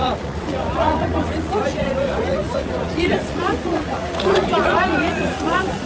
Badstraße, Berlin - shop keeper shouting, church bells ringing. In front of a Turkish supermarket. [I used the Hi-MD-recorder Sony MZ-NH900 with external microphone Beyerdynamic MCE 82]
Berlin, Germany